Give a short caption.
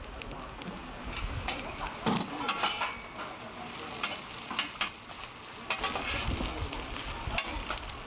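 Korean savory pancakes (buckwheat and water-dropwort jeon) sizzling in oil on a flat steel griddle, with repeated short scrapes and clacks of a metal scraper and knife against the griddle as the pancakes are cut and pressed.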